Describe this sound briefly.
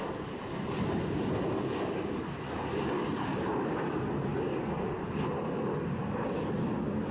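Jet airliner engines, a loud, steady rumble with slight swells in level.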